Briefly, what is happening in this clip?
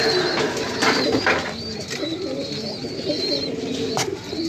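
A flock of domestic pigeons cooing in a continuous, overlapping low chorus, with occasional sharp clicks.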